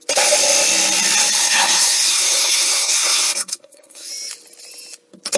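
Cordless drill turning a hole saw and grinding into a granite countertop through a wooden drill guide, with lubricant on the cut. A steady grinding runs for about three seconds, then a quieter pause with a brief rising whine, and the grinding starts again near the end.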